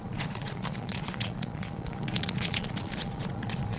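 Crinkling and crackling of a small clear plastic bag handled and pulled open by hand: a rapid run of small crackles, busiest in the second half.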